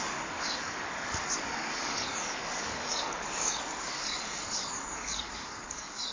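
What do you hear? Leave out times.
Steady outdoor background hiss with short, high chirps scattered through it.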